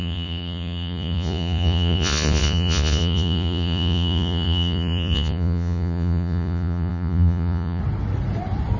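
Electric Club Car golf cart backing up, its reverse warning buzzer giving a steady high tone that stops about five and a half seconds in, over the low rumble of the cart rolling, with a few clicks about two and a half seconds in.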